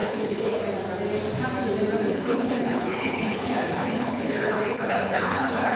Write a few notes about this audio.
Sonido ambiente en el piso 2 del bloque 10 de la Universidad de Medellín en la Facultad de Comunicación, se escuchan voces, pasos, sillas moviéndose y un hombre tosiendo. También se escuchaban los estudiantes dirigiéndose a sus salones para las clases de las 10 am. Coordenadas: 6°13'55.8"N 75°36'43.3"W, Sonido tónico: voces hablando. Señales sonoras: tos de un hombre, silla arrastrada y risas, Grabado a la altura de 1.60 metros, Tiempo de audio: 4 minutos con 4 segundos. Grabado por Stiven López, Isabel Mendoza, Juan José González y Manuela Gallego con micrófono de celular estéreo.